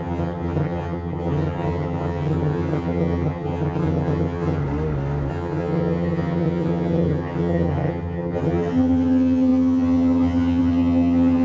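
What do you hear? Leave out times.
2022 Lynx Boondocker 4100 snowmobile's two-stroke engine revving up and down with repeated throttle blips while riding through deep powder.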